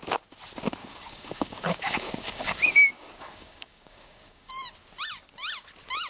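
Crunching steps through snow, then a small dog yapping: five short, high-pitched yaps about half a second apart.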